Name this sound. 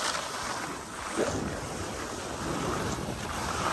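skis on snow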